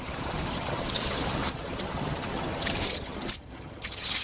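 Dry grass rustling and crackling as a Samoyed puppy paws and moves about in it, in irregular bursts, dropping off briefly about three and a half seconds in.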